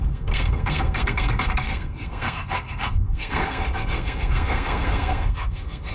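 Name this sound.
mallet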